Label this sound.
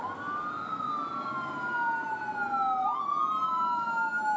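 siren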